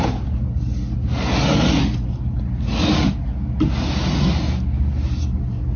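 Handling noise: about seven short rustling, rubbing bursts over a steady low hum.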